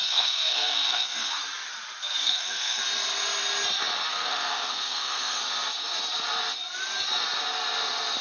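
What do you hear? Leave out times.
Angle grinder with a cutting disc sawing through floor screed, a loud steady whine.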